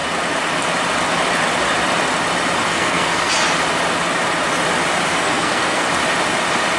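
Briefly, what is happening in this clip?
Steady rushing noise.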